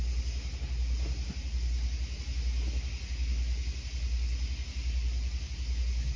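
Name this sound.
rumble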